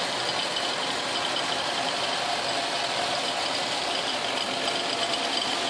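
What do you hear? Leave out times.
Logan metal lathe running as a milling machine, its spindle turning an end mill that cuts a metal block fed on the cross slide.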